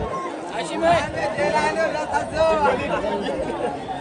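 Several football spectators talking and calling out at once close by, overlapping voices over a wider crowd chatter.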